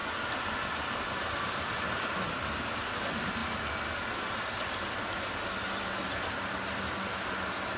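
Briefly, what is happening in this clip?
HO-scale model train running along the track: a steady whirring hiss of metal wheels rolling on the rails, with many faint small ticks.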